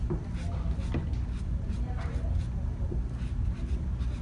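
Soft, faint rubbing and brushing of damp sponges wiped over a mannequin's face to remove a facial mask, with a light click about a second in.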